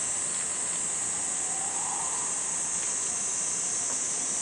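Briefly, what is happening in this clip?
Steady, high, unbroken drone of a summer cicada chorus.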